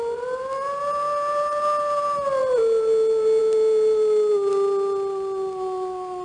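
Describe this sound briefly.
A grey wolf howling.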